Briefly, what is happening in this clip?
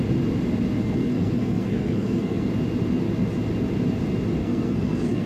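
Cabin noise of a Boeing 777-300ER taxiing, its GE90-115B engines at low thrust.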